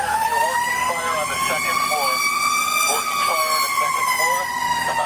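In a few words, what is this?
siren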